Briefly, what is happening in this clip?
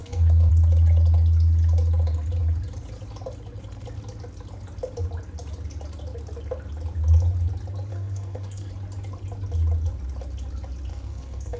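A dwarf hamster nibbling food and shuffling in wood-shaving bedding, heard as faint small ticks and rustles over a steady low hum.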